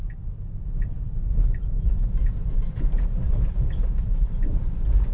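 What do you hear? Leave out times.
Road and tyre rumble inside a 2020 Tesla Model 3's cabin as it crosses a railway crossing.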